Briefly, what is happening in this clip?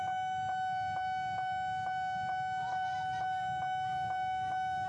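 Railway level-crossing warning bell sounding continuously in one steady high tone, signalling an approaching train. Motorcycle engines idle underneath.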